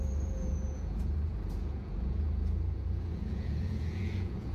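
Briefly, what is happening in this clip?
Cabin noise inside a moving Scania K250UB city bus: a steady low diesel engine drone with road noise, swelling and easing as the bus drives.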